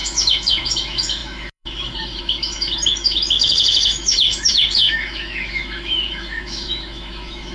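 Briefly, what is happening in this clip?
European goldfinch singing.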